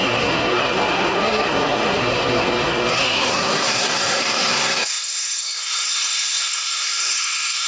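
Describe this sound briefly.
A table saw running and cutting rabbets along pine 2x2 frame stock, with a steady, high, whining saw noise.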